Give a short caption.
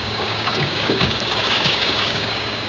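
Water washing against a small boat's hull under a low steady hum, while a striped bass is landed by hand over the gunwale.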